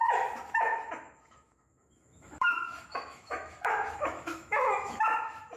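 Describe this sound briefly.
Female yellow Labrador retriever barking.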